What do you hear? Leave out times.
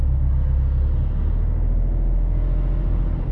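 Semi-truck's diesel engine running with a steady low rumble, its pitch wavering slightly.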